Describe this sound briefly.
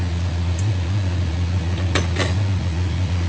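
A steady low mechanical hum.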